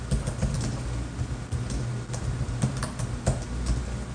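Typing on a computer keyboard: irregular, fairly soft keystrokes over a low steady hum.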